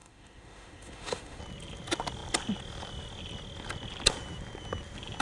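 Night-time woodland ambience fading in from silence: a faint, steady insect trill, with scattered sharp clicks and snaps.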